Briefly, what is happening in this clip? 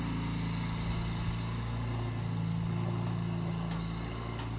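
Bobcat skid-steer loader's engine running at a steady speed as the machine turns and spins on gravel.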